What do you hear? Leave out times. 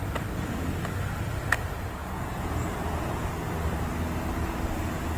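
Steady low rumble of car and truck traffic.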